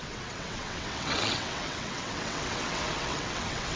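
Steady hiss of background noise with no words, growing slightly louder, and a short louder rush of noise about one and a half seconds in.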